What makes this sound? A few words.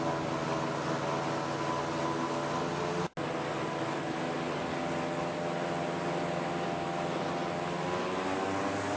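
airboat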